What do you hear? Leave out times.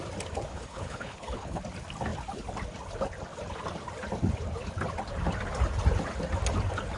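Water washing along the hull of a Drascombe Lugger sailing boat running downwind through a light chop, with gusty wind buffeting the microphone.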